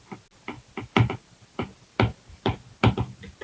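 Stylus tip tapping and clicking on a tablet's glass screen during handwriting: a string of faint, irregular ticks.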